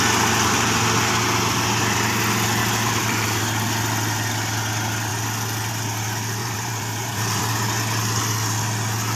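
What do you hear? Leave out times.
Kubota SR55 combine harvester running steadily while cutting rice, its engine hum under the even noise of the machinery.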